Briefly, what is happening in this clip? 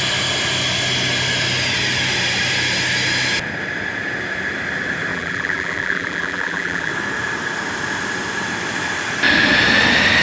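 F-16 fighter jet's engine running on the ground: a steady high whine over a rushing hiss, in several clips that cut in and out abruptly.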